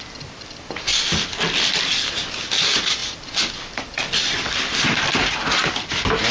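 Cardboard packaging being handled: rustling, scraping and sharp knocks as the inner flaps and dividers of a large kit box are pulled open. It starts about a second in, after a quiet moment.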